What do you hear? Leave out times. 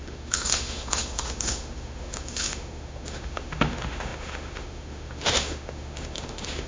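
Close-miked eating sounds: irregular clicks and crackles of grilled chicken and side dishes being torn apart by hand and chewed, over a steady low hum.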